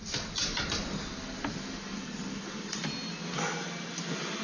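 Sharp clicks and taps of metal parts being handled on the underside of a Sea-Doo 951 two-stroke engine hanging from a hoist. Four clicks come in quick succession about half a second in, and a few scattered ones follow later.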